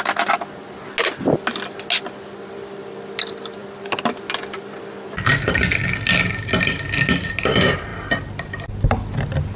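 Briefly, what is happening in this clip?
Metal teaspoon stirring instant coffee in a cut-glass tumbler: quick clinks and scrapes against the glass.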